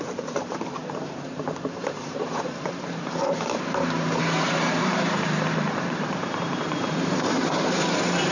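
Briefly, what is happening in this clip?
Sharp clicks and taps of a finger pressing the push buttons on an induction cooker's control panel, testing the minus switch after its broken mounting base was repaired.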